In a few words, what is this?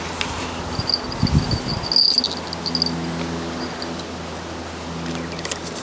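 insect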